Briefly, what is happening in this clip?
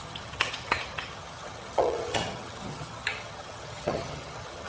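Scattered soft clicks and pops, about eight in all, from a frying pan of thick mushroom cream sauce simmering on low heat as a wooden spoon taps butter into it and stirs, over a low steady hum.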